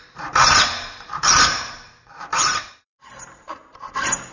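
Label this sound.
saw file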